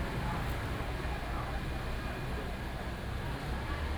Daya Rd., Daya Dist., Taichung City - walking in the traditional market
traditional market, traffic sound, vendors peddling, Traditional market area, Binaural recordings, Sony PCM D100+ Soundman OKM II
Daya District, Taichung City, Taiwan, 19 September 2017, 12:18